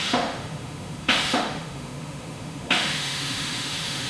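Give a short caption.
Onboard air compressor of an air-bag suspension system running steadily while the bag pressures are adjusted.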